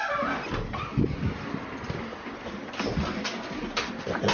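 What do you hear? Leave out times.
Small pet dog whining and yipping at someone coming in the door.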